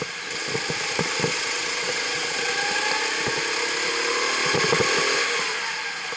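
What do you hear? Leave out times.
Go-kart engine heard from the driver's seat.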